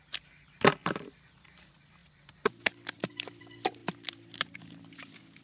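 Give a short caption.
Machetes chopping into and cracking open mature coconuts: a long run of sharp, irregular chops, some coming in quick clusters.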